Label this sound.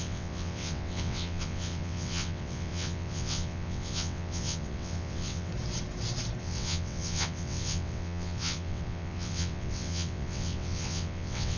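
trading cards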